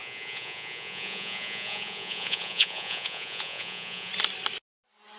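Outdoor ambience of insects buzzing steadily, with a low hum that comes and goes and a few sharp clicks. The sound cuts out completely for a moment about four and a half seconds in.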